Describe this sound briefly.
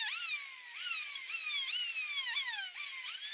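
Electric trim router running at high speed with a high whine, its pitch dipping and recovering over and over as the bit cuts along the edges of a small wooden block.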